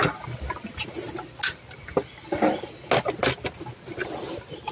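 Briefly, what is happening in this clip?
Irregular clicks and knocks of a screwdriver and hands working on a plastic laptop case while its bottom screws are undone.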